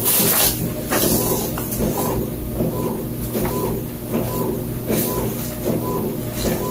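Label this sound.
paper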